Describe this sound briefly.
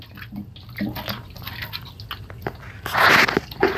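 Irregular wet splashes and sloshing of shallow muddy water in a plastic basin as a hand moves among small freshly caught fish.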